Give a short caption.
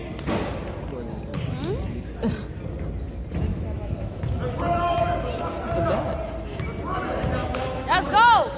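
Basketball bouncing on a hardwood gym floor during play, with short impacts and background voices echoing in the large gym.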